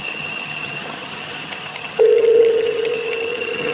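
Telephone ringing tone from a phone's speaker: one steady low tone that comes on suddenly about two seconds in and holds for about two seconds, the sign of an outgoing call ringing on the other end.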